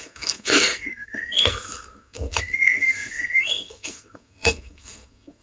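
Metal spoon scraping and clinking against a glass plate, with one sharp clink near the end. Faint whistling tones waver in the background.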